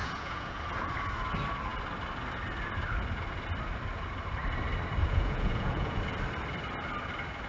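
Ride-through ambience aboard a small amusement-park ride boat on open water: a steady, uneven low rumble with a hiss, with a few faint whistling chirps between about half a second and two seconds in.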